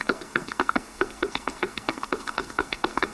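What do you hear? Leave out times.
Wet ASMR mouth sounds.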